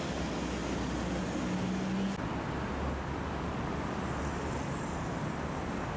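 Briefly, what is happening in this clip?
Steady, loud road traffic: a continuous wash of cars and buses, with engine hum rising and falling as vehicles pass.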